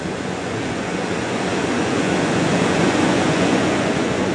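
Ocean surf breaking and washing up the beach, a rushing sound that swells to its loudest about three seconds in and then eases.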